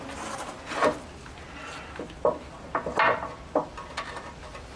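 A wrench clinking and knocking against the steel of the skid steer's bucket tilt cylinder pin mount while a retaining bolt is worked loose: about five irregular sharp metallic knocks, the loudest about three seconds in.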